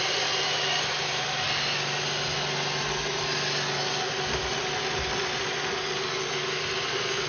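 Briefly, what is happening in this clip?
iRobot Roomba 780 robot vacuum running steadily as it cleans: a low hum and a higher steady whine over an even hiss, not too loud, with a few light knocks now and then.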